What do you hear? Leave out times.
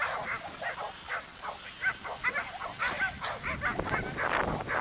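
Dogs barking repeatedly, the barks following one another in quick succession.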